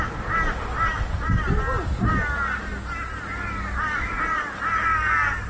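A bird calling over and over in short, arched calls, about two or three a second, which turn into a run of longer falling calls in the second half.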